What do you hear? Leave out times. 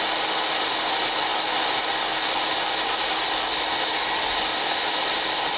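Hand-held hair dryer running steadily, a constant rush of air with a low motor hum beneath it, blowing hot air onto an inkjet print head to dry it after cleaning.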